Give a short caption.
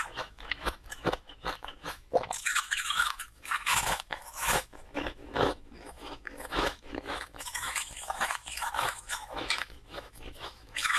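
Hard ice being bitten and crunched between the teeth, close to the microphone.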